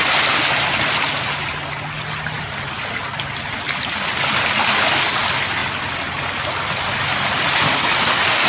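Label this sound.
waves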